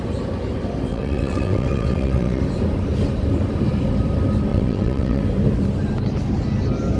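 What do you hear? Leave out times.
Cabin noise inside a Caio Mondego II articulated bus on a Volvo B8RLEA diesel chassis while it drives: a steady low rumble of engine and road.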